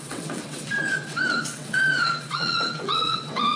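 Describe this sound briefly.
Dachshund puppies whining.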